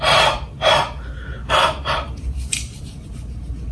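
Three short puffs of breath blown onto a pair of eyeglass lenses, about half a second to a second apart, all in the first two seconds: huffing on the lenses to clean them.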